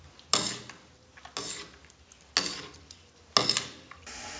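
Four sharp clinks, about one a second, like dishes or utensils being knocked about on a counter, each with a short ring. Near the end a steady hiss starts.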